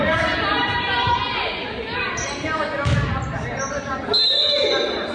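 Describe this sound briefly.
Basketball bouncing on a gym court, with knocks scattered through, under the chatter and calls of many spectators and players echoing in the hall.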